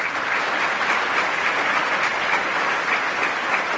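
Audience applause: many hands clapping in a steady, loud, dense clatter.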